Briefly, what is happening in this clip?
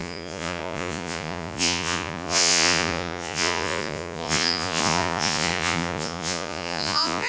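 Basketballs bouncing on a hardwood gym floor in a large hall, many short thuds throughout, with people talking in the background.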